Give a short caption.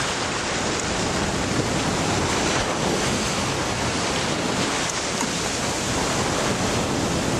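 Sea surf breaking and washing around the legs of a metal frame, with wind buffeting the microphone: a loud, steady rush of noise.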